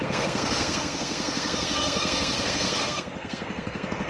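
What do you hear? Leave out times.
Homemade circular saw running steadily under a low machine drone, ripping waru wood into battens.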